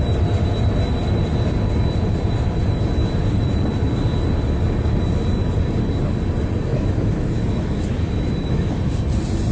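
Indian Railways Rajdhani Express coaches rolling along the track: a steady rumble with a thin high whine held over it that fades near the end, and a few sharp clicks near the end.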